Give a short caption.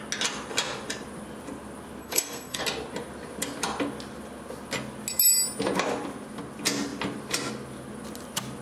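Scattered metal clinks and knocks as the loosened skid shoe on a John Deere 1330SE snowblower is moved up and down by hand against the auger housing.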